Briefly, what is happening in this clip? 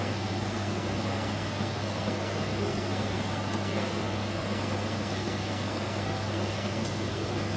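Steady mechanical hum of a running NOx gas analyzer and its surrounding equipment, with a strong low drone.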